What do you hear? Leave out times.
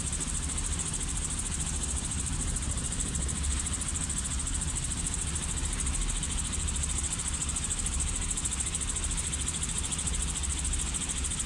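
Robinson piston helicopter running steadily, a loud unbroken drone with a deep low rumble under a high hiss.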